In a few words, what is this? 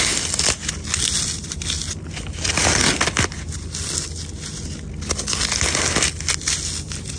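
floral foam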